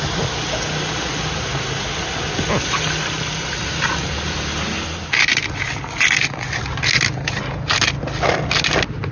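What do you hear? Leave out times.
Water and chicken simmering in a cast-iron Dutch oven over coals, a steady hiss.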